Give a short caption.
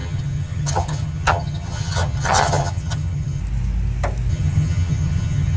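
Small handling noises over a steady low rumble: light clicks and taps of a coffee stick and a stainless steel mug.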